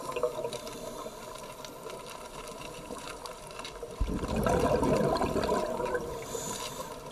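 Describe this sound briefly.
A scuba diver breathing through a regulator underwater.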